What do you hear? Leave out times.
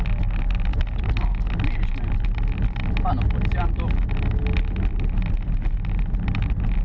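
Small car's engine and tyre noise heard from inside the cabin while driving, a steady low drone.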